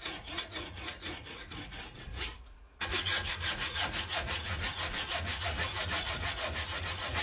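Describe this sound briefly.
Metal rod being shaped by hand into new knife pins.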